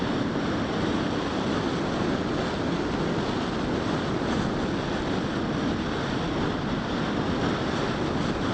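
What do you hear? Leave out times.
Steady rushing of air over the onboard microphone of a Zagi RC flying wing in flight, mixed with the run of its electric motor and propeller, even and unbroken throughout.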